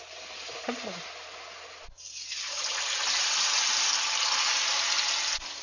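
Hot oil sizzling steadily as food deep-fries in a pan, with two very brief breaks in the sound.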